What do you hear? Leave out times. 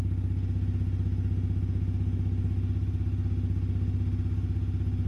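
Yamaha WR155R's single-cylinder four-stroke engine running steadily at idle through an aftermarket Norifumi Rocket 4 exhaust, loud and even in pitch with no revving.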